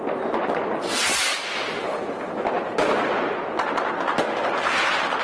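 Aerial fireworks display going off in quick volleys: a dense run of crackling with several sharp bangs, and louder hissing swells about a second in and again near the end.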